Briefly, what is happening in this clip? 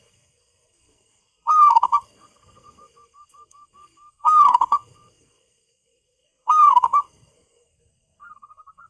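Zebra dove (perkutut) cooing.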